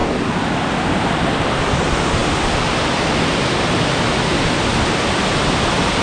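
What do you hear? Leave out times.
Gooseberry River waterfall pouring over rock ledges, heard close up as a loud, steady rush of falling water.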